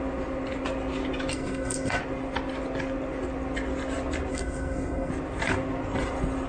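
A trading card in a clear plastic sleeve being handled: soft rustling and small clicks of the plastic, with a sharper click about two seconds in and another about five and a half seconds in, over a faint steady hum.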